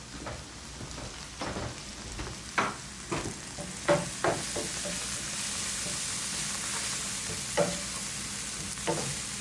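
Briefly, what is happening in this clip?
A sofrito of chopped onion and scallion sizzling in oil in a frying pan with a steady hiss, while a wooden spoon stirs it, scraping and knocking against the pan now and then.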